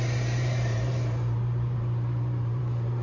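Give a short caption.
Bathroom ceiling exhaust fan running with a steady low hum.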